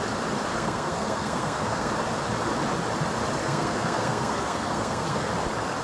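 Shallow rocky river running over and between stones: a steady rush of water.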